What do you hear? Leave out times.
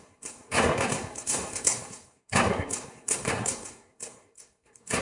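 Experimental noise recording.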